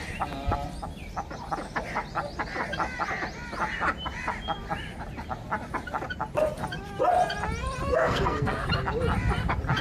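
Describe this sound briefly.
Farmyard poultry calling.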